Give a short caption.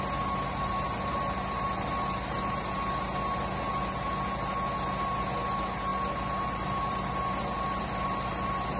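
Iveco Magelys coach's rear-mounted diesel engine idling, heard up close at the open engine bay.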